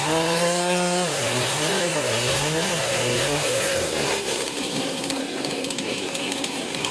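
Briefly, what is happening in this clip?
Stihl MS 441 C two-stroke chainsaw running hard, revving up and dropping back to idle several times.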